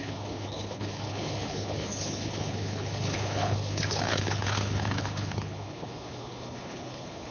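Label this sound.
birds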